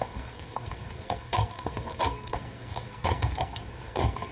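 Fingernails picking and prying at the seal around the lid of a new, unopened can of dip, trying to crack it open: faint scratching with about seven sharp clicks at irregular intervals.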